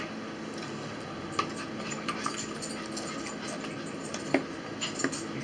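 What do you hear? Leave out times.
Metal forks clicking and scraping against a plastic bowl and plastic food trays while two people eat, with scattered sharp clicks over a steady low room hum.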